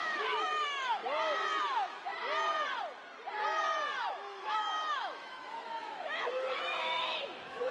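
A crowd of spectators yelling to cheer on racing swimmers: a string of loud overlapping shouts, each rising and falling in pitch, about one or two a second.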